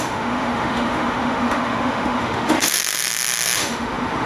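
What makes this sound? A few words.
MIG welder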